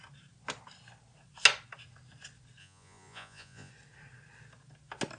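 35mm slides being dropped into and settling in the plastic tray of a Sawyer's Pana-Vue Automatic slide viewer: scattered sharp clicks and taps, the loudest about one and a half seconds in and a quick cluster near the end.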